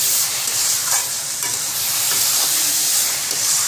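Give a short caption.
Grated bottle gourd halwa frying in ghee with a steady sizzle while a steel spatula stirs it around the pan, scraping against the metal a few times. This is the roasting stage, the halwa nearly dry in the ghee.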